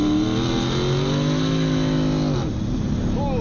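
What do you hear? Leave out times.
Turbocharged Ford Coyote 5.0 V8 heard from inside the Mustang's cabin making a wide-open-throttle pull in third gear on boost: after a steadier stretch.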